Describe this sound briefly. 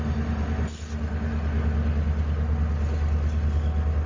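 Soo Line diesel-electric freight locomotive's engine running with a steady low drone as the train rolls slowly toward and past.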